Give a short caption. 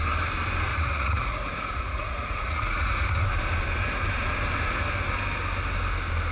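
Motorcycle engine running steadily under way on a rough dirt and gravel road, with wind noise on the microphone and occasional knocks from the bumpy ride.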